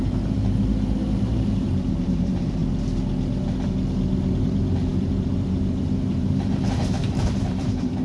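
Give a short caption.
Scania OmniCity bus heard from inside the passenger cabin while driving: the engine and driveline running with a steady whine, their higher tones slowly rising and falling as the bus changes speed.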